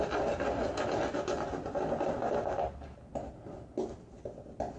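Gillette Fat Boy adjustable safety razor with a Sputnik blade scraping through lathered stubble, a faint crackling rasp. It strokes almost continuously for about three seconds, then comes in a few separate short strokes.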